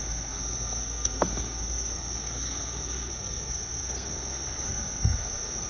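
Steady, high-pitched insect chorus droning without a break, with a faint click about a second in and a short low thump about four and a half seconds in.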